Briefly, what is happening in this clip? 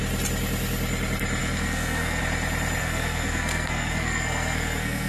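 Kia Cee'd CRDi common-rail diesel being cold-started at −25 °C, heard from inside the cabin.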